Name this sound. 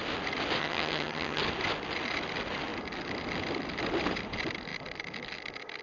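wind noise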